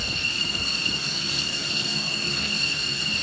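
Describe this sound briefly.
Aircraft turbine engines running at idle: a steady high-pitched whine over a low rumble.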